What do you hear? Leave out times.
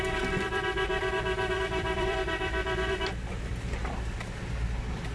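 Toyota Land Cruiser engine running under load, heard from inside the cab.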